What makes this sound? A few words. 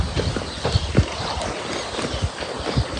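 horse hooves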